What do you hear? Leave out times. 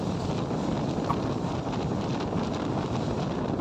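Wind rushing over the microphone held out of a moving passenger train.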